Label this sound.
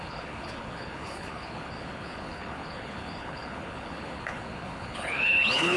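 drone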